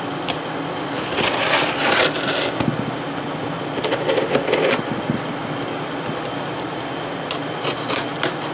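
Knife blade slitting the packing tape along the seam of a cardboard box: two spells of scratchy rustling, then a few sharp clicks near the end.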